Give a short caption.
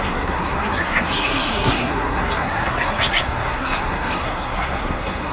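Birds calling while feeding, over a steady background rush.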